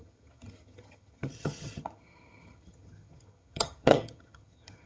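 A plastic fishing rod holder being fitted into its mount base on an inflatable boat's tube: a short rustle of handling, then two sharp plastic clicks about four seconds in as it seats, and another click near the end.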